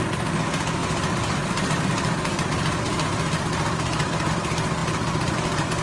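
Small 6.5 hp petrol engine running steadily, driving a rice-husk grinding mill.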